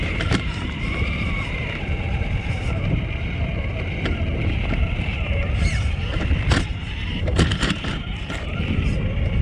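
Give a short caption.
Electric motor and gears of a radio-controlled rock crawler whining as it crawls over shoreline stones, the pitch wavering with the throttle, with frequent clicks and knocks of tyres and chassis on rock.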